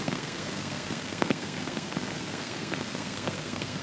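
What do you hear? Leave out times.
Steady hiss and crackle of an old film soundtrack.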